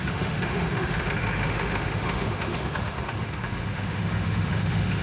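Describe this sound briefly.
Engine of a vehicle pulling slowly out, idling and low-revving.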